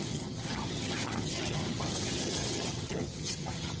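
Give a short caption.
A few light knocks and clicks from gloved hands handling a gasket and a cast-iron cylinder head on the bench, over a faint steady hum.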